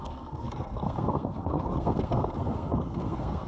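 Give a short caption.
YT Capra enduro mountain bike riding fast down a dry dirt trail: a steady muffled rumble of wind on the microphone and tyres on the ground, with frequent small knocks and rattles from the bike over bumps.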